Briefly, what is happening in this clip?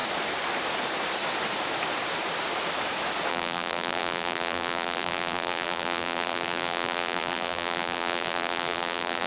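Steady rushing of running water, even and unbroken, with a faint steady high whine over it.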